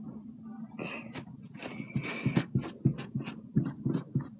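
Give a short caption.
Cotton round soaked in nail polish remover scrubbed over fingernails.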